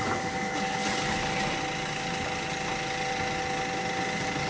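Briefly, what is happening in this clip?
A steady mechanical hum with a few held tones over a faint hiss.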